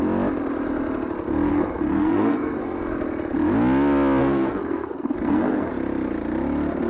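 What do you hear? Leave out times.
KTM 300 TPI single-cylinder two-stroke enduro engine revving under load on a steep hill climb. Its pitch rises and falls in repeated surges with the throttle.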